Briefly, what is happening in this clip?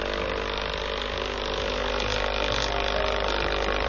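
Thermal tattoo stencil printer running steadily as its motor draws a stencil sheet through the roller while printing.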